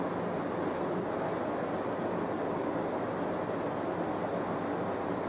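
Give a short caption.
Fiber laser marking machine with a rotary attachment running steadily while it marks a glass bottle: a loud, even whirring noise with a faint low hum.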